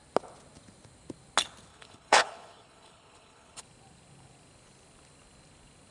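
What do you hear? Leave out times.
Sharp wooden knocks of a woodball mallet against the ball.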